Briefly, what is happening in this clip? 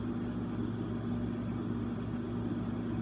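Fish-tank pump running with a steady, unchanging low hum.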